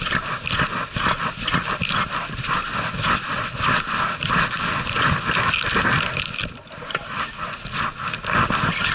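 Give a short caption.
Spinning reel being cranked and the rod worked while jigging, a dense run of clicks and scrapes close to the microphone.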